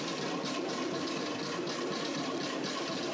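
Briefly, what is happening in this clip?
Tahitian drum ensemble playing a fast, unbroken rolling rhythm, dominated by the rapid clatter of toere slit drums.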